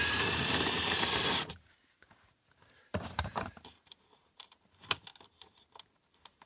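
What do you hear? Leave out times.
Milwaukee M12 Fuel impact driver backing out 8 mm bolts. It runs in several short bursts.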